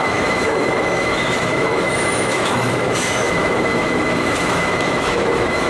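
Bowling alley din: a steady rumble of balls rolling down the lanes, broken by several short clatters of pins and machinery, over a constant high-pitched whine.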